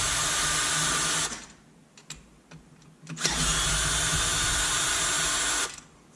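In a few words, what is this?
cordless drill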